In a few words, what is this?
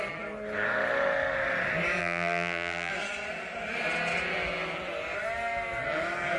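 lamb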